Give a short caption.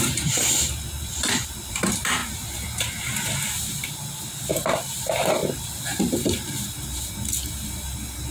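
1957 Atlas straight-stitch sewing machine running under its electric motor in several bursts, the needle clattering rapidly, with stops in between and a few sharp clicks. In the later part, quieter knocks and rustling as the fabric is handled.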